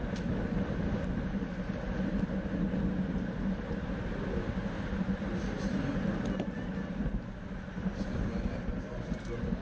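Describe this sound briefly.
Steady rush of wind buffeting a bicycle-mounted camera's microphone, mixed with tyre and road noise from a road bike riding fast in a racing pack.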